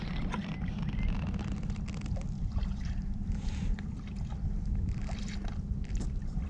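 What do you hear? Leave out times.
Sea kayak paddle strokes on calm water: scattered small splashes and drips from the blades, over a steady low rumble.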